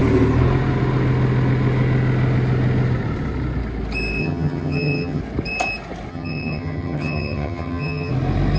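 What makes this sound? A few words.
reversing alarm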